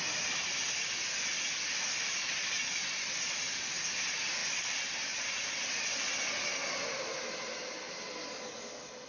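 An East Coast InterCity 225 electric train, a Class 91 locomotive with Mark 4 coaches, passing through the station at speed without stopping. It makes a loud, steady rushing roar of wheels and air that swells as it comes alongside and eases off near the end.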